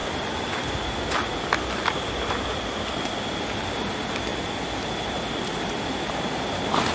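Footsteps of people walking on a concrete path and footbridge, a few scattered steps with a louder cluster near the end, over a steady rushing background and a constant thin high whine.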